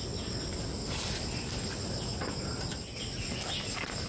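Steady high-pitched chirring of insects, held on two even tones. There is a short sharp click about three and a half seconds in.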